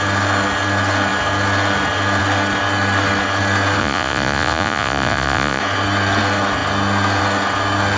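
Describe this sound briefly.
Proxxon DH 40 miniature thickness planer running steadily as a small board feeds through it: an even motor hum with a regular pulsing.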